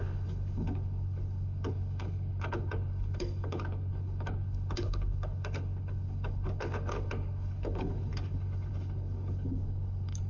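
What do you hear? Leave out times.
Socket ratchet clicking and hand tools clinking on the nuts of a garden tractor's starter solenoid, in short irregular runs.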